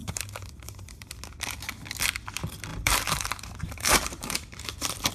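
Foil trading-card pack wrapper crinkling in the hands as it is torn open, with the loudest rustling about three and four seconds in.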